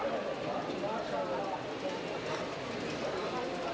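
A man's voice speaking loudly and continuously into a microphone: speech only.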